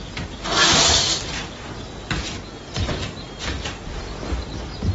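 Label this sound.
curtain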